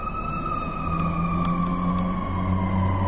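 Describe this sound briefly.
Fire engine siren wailing in long, slow rises and falls.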